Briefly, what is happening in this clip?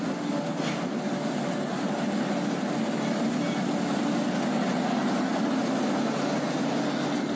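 Electric Haybuster 1130 tub grinder grinding hay while a wheel loader's diesel engine runs nearby, together making a steady, loud mechanical din with a low hum that wavers slightly in pitch.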